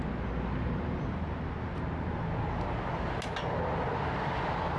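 Steady rumble of road traffic and vehicle engines running nearby, with a few sharp metallic clicks, about two and three and a half seconds in, from an Allen key working the screws on a motorcycle engine cover.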